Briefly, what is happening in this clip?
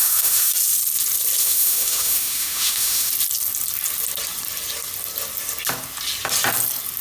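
Whole cumin seeds and a bay leaf sizzling in hot butter and olive oil, stirred with a spatula.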